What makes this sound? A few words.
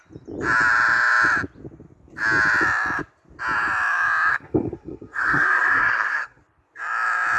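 crow call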